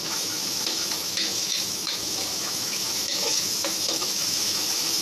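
Onions, green chillies and ginger-garlic paste sizzling steadily in hot oil and ghee in an aluminium pressure cooker, stirred with a spatula that makes a few light scrapes and taps against the pan.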